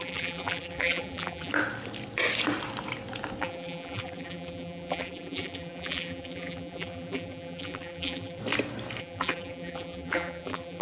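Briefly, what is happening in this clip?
Wooden spoon stirring chunky soup in a crock pot.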